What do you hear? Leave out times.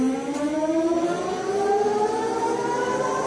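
CNC lathe spindle spinning up.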